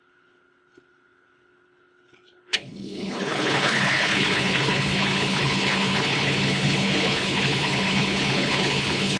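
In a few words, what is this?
belt sander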